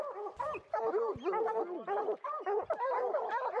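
A pack of bear-hunting dogs barking rapidly, several dogs at once at different pitches, in a steady chorus.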